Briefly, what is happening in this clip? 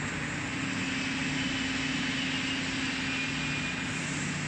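Industrial machinery running with a steady hum: two low steady tones under an even hiss.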